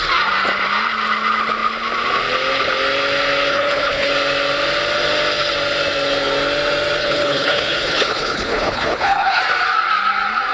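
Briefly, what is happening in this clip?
Drift car heard from inside the cabin, its engine revs rising and falling again and again through the corners while the tyres squeal and skid continuously.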